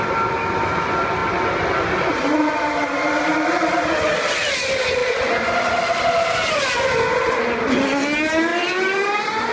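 Formula 1 cars' 2.4-litre V8 engines passing at speed, the high engine note dropping in pitch as cars go by about halfway through. Near the end one engine climbs steadily in pitch as it accelerates.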